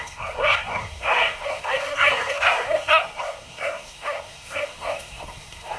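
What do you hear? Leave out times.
A pack of hunting hounds giving tongue on a track.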